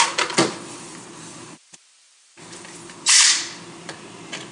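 Two light knocks near the start, then one short burst of a cordless drill/driver spinning about three seconds in.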